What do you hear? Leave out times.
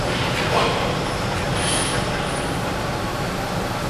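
Metal lathe running steadily while cutting a tapered 3/4 NPT external thread. A few sharp metallic clicks stand out.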